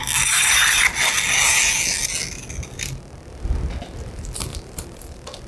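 3M 1080 satin dark grey vinyl wrap film being cut with a utility knife and torn at the end of a grille bar: a rasping tear about a second long, then a softer scraping for another second or so, followed by a few light clicks.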